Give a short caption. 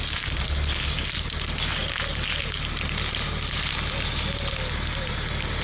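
Footsteps crunching and crackling through dry grass.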